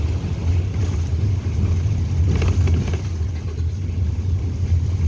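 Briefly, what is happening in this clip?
Engine and road rumble heard from inside a moving minibus, steady and low.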